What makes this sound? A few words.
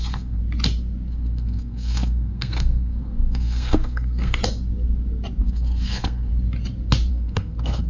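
trading cards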